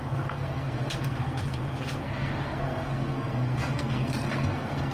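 A slotted steel spatula scraping and clinking against a steel cooking pot while cooked rice is gently turned over, with a handful of light clinks about a second apart. A steady low hum runs underneath.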